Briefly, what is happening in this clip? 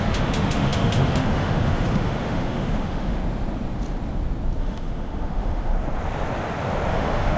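Ocean surf breaking and washing up the shore in long surges.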